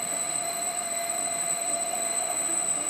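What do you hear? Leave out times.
Baldor three-phase induction motor running on a Reliance Electric SP500 inverter drive, with a steady high-pitched whine and a lower steady hum. The speed is turned up from about 560 to about 830 RPM and back down again.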